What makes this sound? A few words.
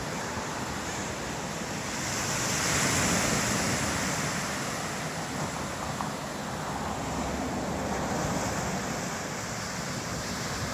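surf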